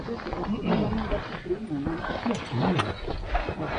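Low, muttered voices and effort grunts from climbers scrambling over granite. A couple of sharp clicks, about two and a half and three seconds in, come from crampon points scraping on the rock.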